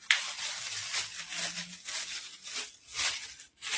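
Thin plastic bag crinkling and rustling in a series of irregular crackles as it is handled and pulled open.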